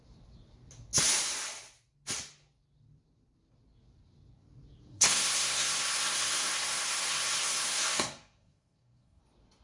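Compressed air hissing from a shop air line: a sharp blast about a second in that fades quickly, a short puff, then a steady hiss for about three seconds that cuts off suddenly.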